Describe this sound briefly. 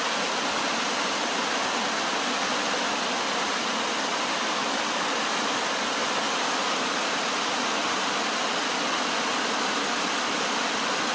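Shallow stream flowing over rocks and stony riffles: a steady, even rush of running water.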